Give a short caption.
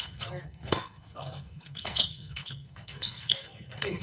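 Badminton rally: rackets striking a shuttlecock with sharp cracks at irregular intervals, and short high squeaks of shoes on the court, with players' voices in between.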